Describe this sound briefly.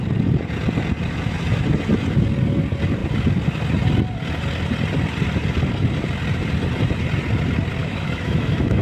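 Two-wheeler engine running steadily under way.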